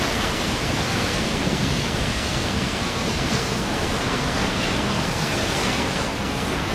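Steady rushing noise of churning sea water with a low rumble underneath, from the upwelling over an underwater volcanic eruption.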